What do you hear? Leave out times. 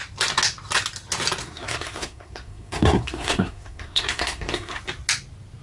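Plastic blind-bag packet of a Funko Pint Size Heroes figure crinkling and tearing as it is opened by hand, giving a run of irregular crackles and snaps.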